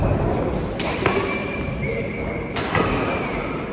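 Badminton rackets striking a shuttlecock: three sharp cracks, two close together about a second in and another near three seconds, with a brief high squeak of court shoes on the floor between them, all ringing in a large sports hall.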